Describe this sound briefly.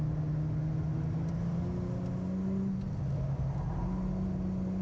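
Lotus Exige V6's supercharged 3.5-litre V6 at full throttle on track, heard from an action camera mounted on the car's flank. The engine note climbs steadily in pitch through each gear and drops back at every upshift, several times over, with short lifts between.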